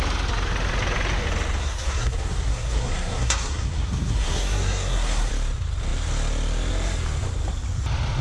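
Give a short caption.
Steady road noise of a moving motorcycle, with wind rumbling heavily on the microphone.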